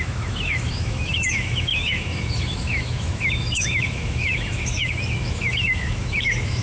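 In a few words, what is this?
birds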